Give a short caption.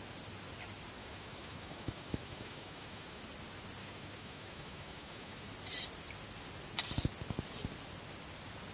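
Crickets trilling in a steady, unbroken high-pitched chorus.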